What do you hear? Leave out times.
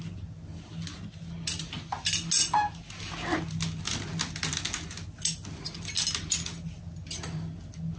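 Scissors snipping the bindings off a coiled Festool vacuum hose, with handling rustle and a series of sharp clicks and snips.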